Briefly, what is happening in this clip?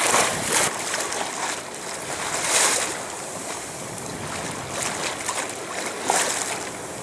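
Sea water rushing and splashing along a sailboat's hull as it sails, with wind gusting over the microphone.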